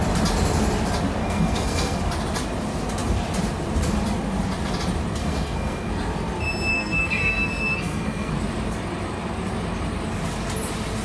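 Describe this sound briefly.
Inside the cabin of a Scania K230UB Euro 4 city bus: the rear-mounted diesel engine and road noise make a steady low rumble as the bus drives.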